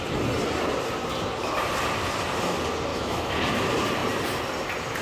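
Steady rumble of bowling balls rolling down the lanes of a busy bowling alley, with the clatter of the alley's ball-return machinery.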